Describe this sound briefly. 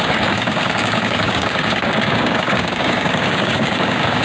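Steady hiss of splashing seawater, dense with small knocks and slaps as tuna are jerked aboard on pole-and-line and land on the wooden deck.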